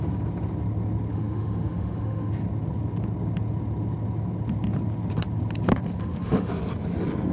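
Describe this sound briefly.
NABI 416.15 (40-SFW) transit bus heard from the rear of the cabin, its Cummins ISL9 diesel engine running with a steady drone.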